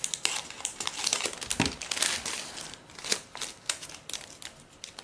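Plastic zip-lock baggies and drill packets crinkling and rustling as they are handled, with a run of irregular small crackles and clicks.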